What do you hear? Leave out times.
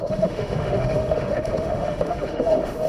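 Muffled underwater noise heard through a camera housing on a scuba dive.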